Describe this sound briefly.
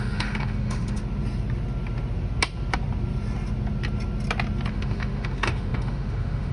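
Scattered sharp plastic clicks and taps from handling and screwing together the body of a toy radio-controlled tank, over a steady hum.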